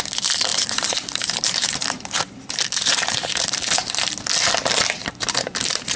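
Foil wrapper of a Topps Strata football card pack being torn open and pulled apart by hand: a dense crinkling and crackling, with a short pause about two and a half seconds in.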